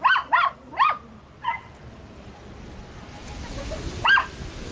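A dog barking in short, high-pitched yips: three quick ones in the first second, a weaker one a little later and one more about four seconds in.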